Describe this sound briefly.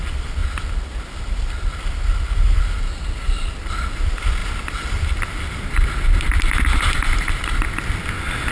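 Skis sliding and carving down a groomed piste.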